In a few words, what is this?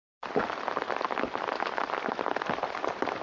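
crackling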